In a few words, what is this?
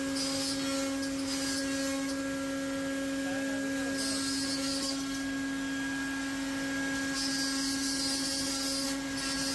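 CNC router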